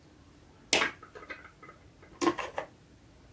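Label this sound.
scissors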